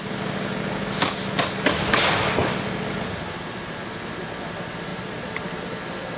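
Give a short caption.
Sharp knocks from roofing work: a quick run of about five.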